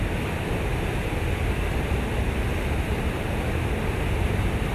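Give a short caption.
Water pouring from the square concrete chutes of a large fountain and splashing into its pool: a steady, even rush of falling water.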